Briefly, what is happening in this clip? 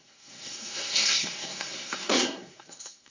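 Decorated Christmas tree toppling over with a cat climbing in it: rustling branches build up.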